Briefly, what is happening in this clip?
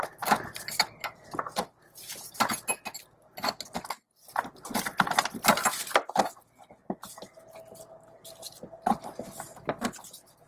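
Steel wrench clinking and scraping against the flare nut of a clutch master cylinder's hydraulic line as it is worked loose, in irregular bursts of small metallic clicks.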